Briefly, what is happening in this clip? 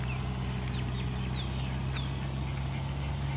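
Kubota tractor's diesel engine running steadily under load as it drives a rotavator.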